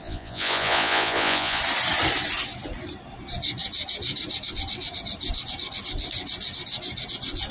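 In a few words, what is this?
rubbing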